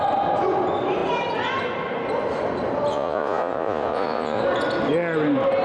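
Basketball game play in an echoing gym: a ball bouncing on the hardwood court and short high squeaks of sneakers, over a steady murmur of voices. A voice calls out near the end.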